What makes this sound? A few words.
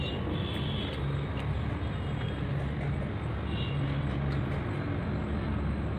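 background noise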